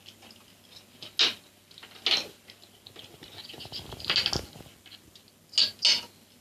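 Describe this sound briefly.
Raccoon paddling its front paws in a bowl of water in a stainless steel sink: irregular splashing and sloshing, with sharp knocks of the ceramic bowl against the steel.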